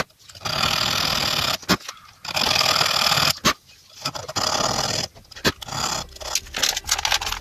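A diamond file drawn by hand across the spine of an N690 stainless steel knife blade, cutting filework notches: three raspy strokes about a second long each, with pauses between. Near the end, crinkling ticks of aluminium foil being smoothed flat by hand.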